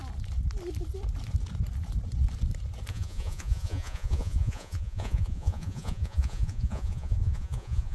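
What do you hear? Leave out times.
Footsteps walking on a rough road surface, a steady patter of steps over a continuous low rumble on the microphone.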